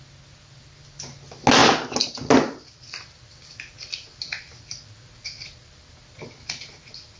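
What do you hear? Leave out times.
Scattered clicks and knocks from hands handling an ATV's plastic electrical connectors and wiring.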